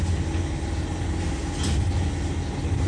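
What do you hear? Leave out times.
Diesel engine of a stationary passenger train idling as a steady low rumble with a hum.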